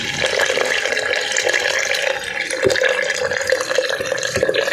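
A thin stream of tap water running from a water container's spout into a plastic jug of washed rice, splashing steadily into the water already in it. This is the fresh rinse water being added to the rice. A couple of light knocks come about three and four and a half seconds in.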